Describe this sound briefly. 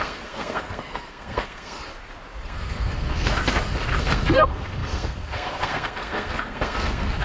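An e-bike descending a steep dirt-and-rock trail: wind rumbles on the rider-mounted camera's microphone over the clatter and knocks of the bike and its tyres on roots and rock.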